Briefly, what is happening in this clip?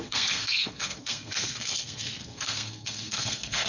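White chickens pecking seed off a hard tiled floor.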